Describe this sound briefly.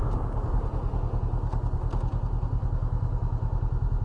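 Sport motorcycle being ridden along a road: heavy wind rumble on the microphone over the running engine.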